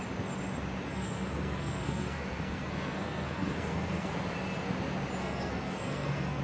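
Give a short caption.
Steady hum and rumble of a Long Island Rail Road M7 electric train standing at the platform.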